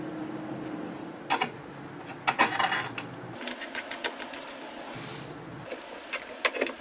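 Scattered light metallic clicks and clinks of a brass compression nut being threaded onto a 10mm Alde gas bubble tester's fitting over a 3/8-inch copper pipe and olive, and adjustable spanners being set on the joint to tighten it.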